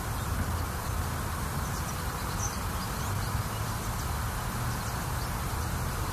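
Steady low rumbling background noise with a few faint, short high chirps.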